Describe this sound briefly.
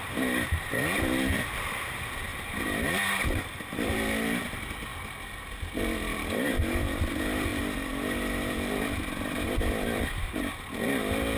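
KTM 300 XC-W two-stroke dirt bike engine revving up and down again and again as the bike is ridden over a rough dirt trail. Short knocks and clatter come from the bike over bumps.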